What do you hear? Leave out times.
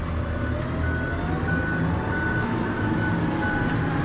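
Taylor forklift's backup alarm beeping steadily over its running engine, whose whine rises and falls as it works.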